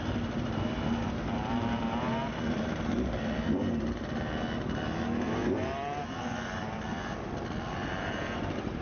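Motor scooter engine running and revving, its pitch rising and falling several times over a steady low drone.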